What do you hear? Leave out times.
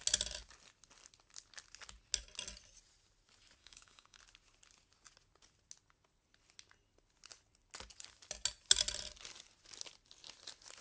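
A small plastic-wrapped packet being cut open with scissors and torn apart by hand, the plastic crinkling in irregular bursts.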